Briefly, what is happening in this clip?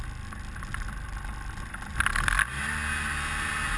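Snowmobile engine running under throttle.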